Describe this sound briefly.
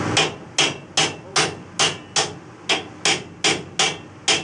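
Hammer blows on the metal wall of a food truck.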